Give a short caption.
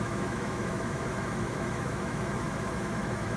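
Steady mechanical drone of a CO2 laser cutter at work: its exhaust blower, water chiller and air-assist compressor running together, unchanging, as the laser head cuts through a thick wooden board.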